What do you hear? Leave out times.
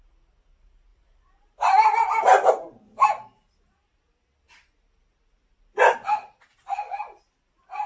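A dog barking in short, sharp barks, about a dozen in irregular groups.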